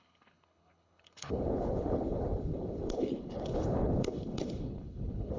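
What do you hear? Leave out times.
Shotgun shots at pigeons.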